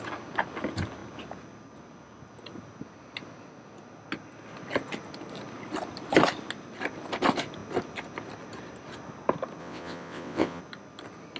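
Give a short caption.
Brittle arrowhead-style plastic tension clips being pried and pulled from a plastic console trim panel with a screwdriver and pliers: irregular clicks, snaps and crunches of plastic and metal tool.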